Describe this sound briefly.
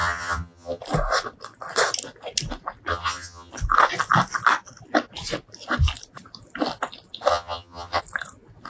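Close-miked chewing and crunching of raw vegetables, petai beans and long beans, eaten with rice and sambal: crisp crunches in irregular bursts throughout.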